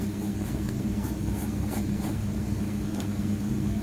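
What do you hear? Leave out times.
Pencil sketching on paper: quick, light scratching strokes repeated over and over, with a steady low hum underneath.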